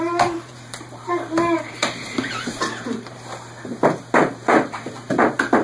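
Two short, high vocal sounds near the start, then several sharp taps and slaps in the second half as playing cards are handled on the tabletop.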